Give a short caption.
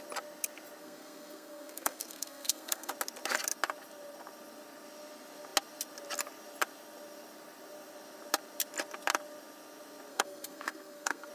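Aluminium soft-plastic lure molds being unclamped, opened and handled: irregular sharp metal clacks and clinks as mold halves come apart and are set down on the bench, over a steady faint hum.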